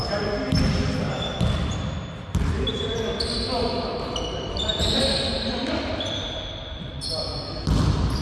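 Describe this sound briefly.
Basketball bouncing on a hardwood court, with a few sharp thuds and short high sneaker squeaks in between, echoing in a large sports hall.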